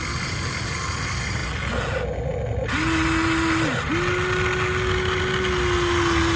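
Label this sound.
RC excavator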